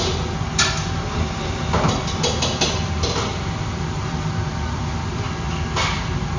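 Steady low roar of a commercial kitchen's wok burners and extraction hood, with sharp metal clanks of utensils against pans several times, busiest between about one and three seconds in.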